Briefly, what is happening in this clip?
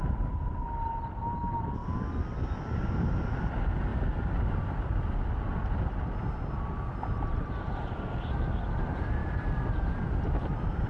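Wind rushing over the camera microphone in paraglider flight, a steady loud rumble, with a thin tone that drifts slowly up and down in pitch behind it.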